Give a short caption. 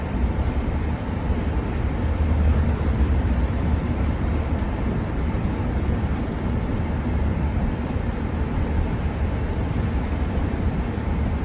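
Steady low drone of engine and tyre noise inside a motorhome's cab, cruising at highway speed on a wet road.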